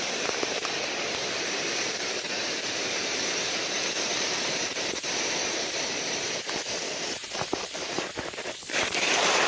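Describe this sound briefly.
Steady rush of ocean surf at the shoreline.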